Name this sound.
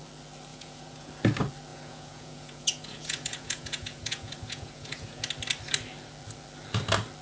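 vape atomizer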